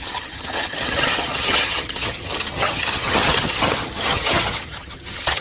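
Plastic bubble wrap crinkling and rustling faintly in the hands as a small wrapped piece is unwrapped, with irregular small crackles.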